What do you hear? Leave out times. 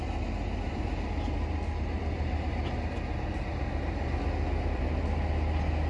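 R157 diesel-electric locomotive's engine running with a steady deep hum as the locomotive moves off the turntable toward its roundhouse stall.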